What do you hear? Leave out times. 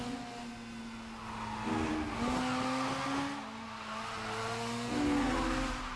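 Mazda RX-7 FD's engine revving hard with its pitch stepping up and down through gear changes and throttle lifts, while the tyres squeal through several drifts, about four long squeals in all.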